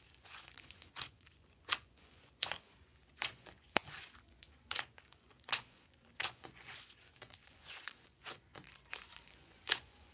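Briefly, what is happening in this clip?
Hands kneading, pressing and stretching a large batch of glossy slime, mixed from clear slime, old lipstick and clay.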